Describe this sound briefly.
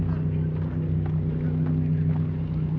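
A steady low engine drone runs throughout.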